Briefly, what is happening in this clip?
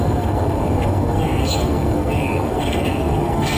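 Morning chorus of wild songbirds: many short chirps and calls.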